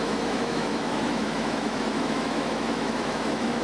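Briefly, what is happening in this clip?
CNC machine milling a metal part under coolant spray: spindle and cutter running with a steady, dense noise of cutting and spraying coolant.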